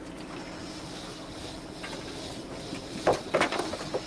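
Steady low drone of the boat's engine, with a quick run of sharp knocks and clatters on the deck about three seconds in.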